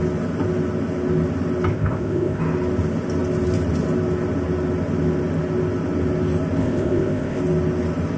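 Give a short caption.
A metal spatula scraping and tapping in a stainless-steel wok as vegetables are stir-fried, with scattered clicks and knocks over a steady low hum.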